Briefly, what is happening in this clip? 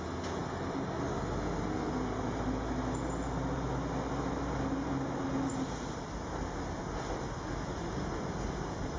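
New York City Subway R68A train running past on elevated track, a continuous rumble of steel wheels on rail.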